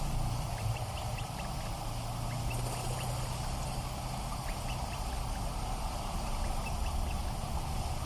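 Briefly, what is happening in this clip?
Atlantic puffins making low, drawn-out growling calls over a steady background hiss.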